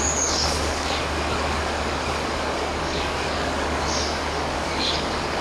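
Fast mountain river rushing steadily, with a few short bird chirps over it.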